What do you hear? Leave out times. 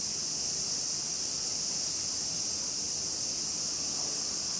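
Steady, high-pitched insect chorus, a continuous shrill buzz that does not change.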